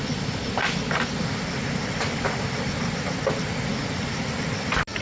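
Rural outdoor ambience: a steady low rumble with a faint, steady high whine, and about five scattered sharp knocks, like wood being tapped, in the first few seconds.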